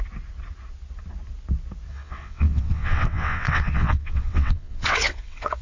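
Wind buffeting the microphone of a camera on the fishing line as it swings through the air, then a sharp splash about four and a half seconds in as it hits the sea. After the splash the sound goes muffled under the water.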